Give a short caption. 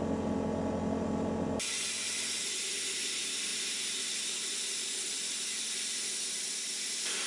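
Steady hiss of compressed air driving a spray gun over small steel brackets.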